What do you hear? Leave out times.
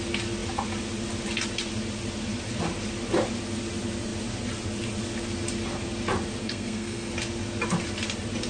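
Pork belly and garlic chive flowers sizzling in a nonstick wok as a nylon spatula stirs and turns them, with irregular clicks and scrapes of the spatula against the pan. A steady low hum runs underneath.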